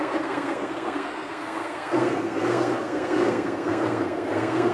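Pedal-powered Fender Blender Pro running: the spinning bicycle tyre drives the roller that turns the blender blades, blending a smoothie with a steady whir. A lower hum swells and eases in a regular rhythm, and the whole sound grows louder about two seconds in.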